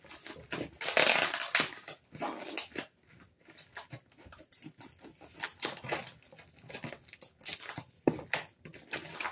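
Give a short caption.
Scissors cutting and tearing through the packing tape and plastic wrap on a cardboard box: irregular bursts of ripping and crinkling.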